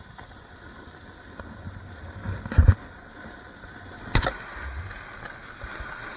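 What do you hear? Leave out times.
Snowboard sliding through powder snow, a steady swishing hiss of the board on snow.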